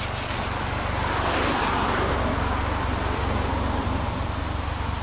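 Road traffic noise: a car passes, its sound swelling and fading about one and a half seconds in, over a steady low rumble.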